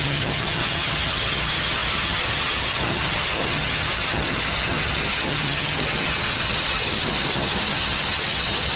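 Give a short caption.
Harsh noise wall: a loud, dense, unchanging wall of static noise filling the whole range, its texture shifting only slightly.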